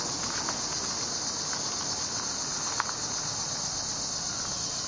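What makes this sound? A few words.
insects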